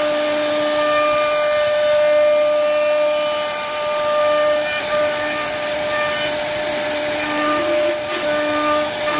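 CNC router spindle running with a steady high-pitched whine and hiss as its bit carves a relief pattern into a solid wood panel. A second, lower tone drops out and returns several times.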